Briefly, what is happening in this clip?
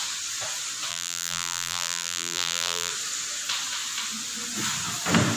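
Chalk writing on a blackboard: irregular small taps and scratches as letters are formed, over a steady hiss.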